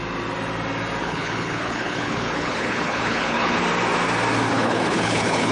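A road vehicle passing, its engine and tyre noise swelling steadily to a peak about five seconds in.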